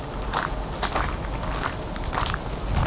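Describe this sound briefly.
Footsteps of one person walking at a steady pace on a dirt forest path, each step a short crunch, over a low rumble.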